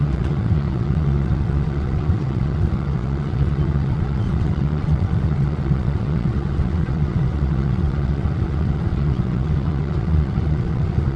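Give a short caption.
Steady engine and airflow noise inside the cabin of a Boeing 747-400 descending on approach to land: mostly deep noise with a few faint steady engine tones above it, unchanging throughout.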